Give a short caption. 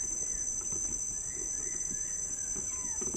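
Steady high-pitched drone of forest insects, with faint short bird chirps over it.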